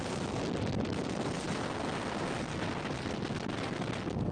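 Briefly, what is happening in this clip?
Heavy wind buffeting the microphone of a motorcycle riding at road speed, with the motorcycle's engine running underneath.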